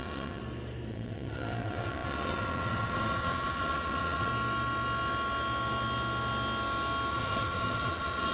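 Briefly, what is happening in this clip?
Table saw running with its blade taking a light cove cut, raised only a sixteenth to an eighth of an inch, as a board is pushed across it at an angle along an auxiliary fence.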